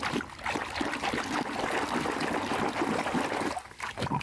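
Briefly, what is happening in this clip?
A hand sloshing and scrubbing a mud-covered plastic toy truck in a basin of muddy water, with splashing and small knocks.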